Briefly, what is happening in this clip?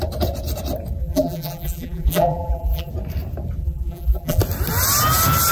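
Pen tip scratching at a scratch-off sticker on a card, a faint steady scraping.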